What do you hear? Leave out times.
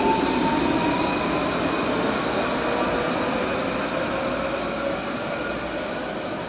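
Tram on street rails.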